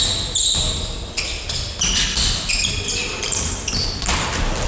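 Basketball game on a hardwood gym floor: sneakers squeaking in many short, high chirps as players run and cut, with the ball bouncing, and a louder hit about four seconds in.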